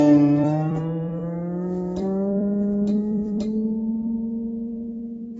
Sound effects > Other
TOONBoing-Samsung Galaxy Smartphone, CU Guitar, Boing, Up, Long Nicholas Judy TDC
A long guitar boing up.
boing, guitar, long